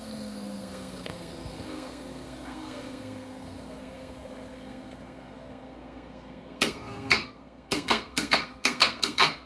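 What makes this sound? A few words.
electric winch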